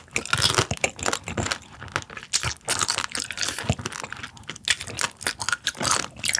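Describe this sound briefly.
Close-miked eating of spicy marinated raw crab: a person biting into pieces of crab in shell and chewing.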